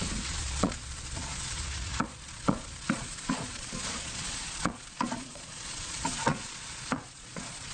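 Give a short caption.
Fried rice sizzling in a nonstick wok while a wooden spatula stirs and tosses it, with frequent short knocks and scrapes of the spatula against the pan over a steady sizzle.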